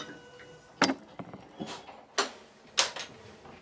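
Several sharp metallic clacks, roughly one every half second to second, from the handle and mechanism of an electric train token instrument being worked by hand. The tail of a bell ring fades out in the first moments.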